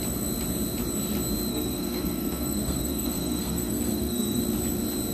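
Pump-room machinery running steadily: an even hum and whir with thin, steady high-pitched tones above it.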